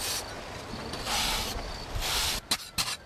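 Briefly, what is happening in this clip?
A steel cleaver scraping into dry, sandy soil. There are three drawn-out scrapes.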